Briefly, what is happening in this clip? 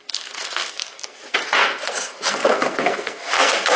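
Clear plastic packaging bags crinkling in irregular bursts as a plastic-wrapped keyboard and power supply are handled.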